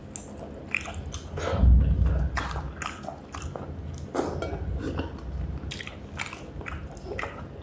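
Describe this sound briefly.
Close-miked chewing and eating of rice with fish curry and brinjal fry: irregular wet smacks and small clicks.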